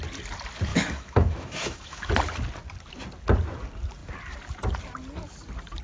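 Water slapping against the hull of a small wooden fishing boat, in irregular short knocks about once a second.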